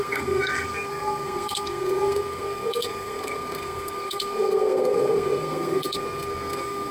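Computer mouse clicks, faint and scattered, some in quick pairs, over a steady faint high tone.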